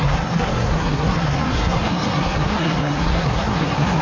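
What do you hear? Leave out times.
Caterpillar D8K crawler dozers' diesel engines running with a steady, continuous low drone.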